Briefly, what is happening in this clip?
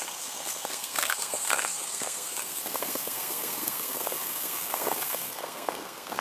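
Wind noise and road noise on the microphone of a camera riding on a moving road bicycle, full of crackles and clicks. The sound changes abruptly several times as short clips follow one another.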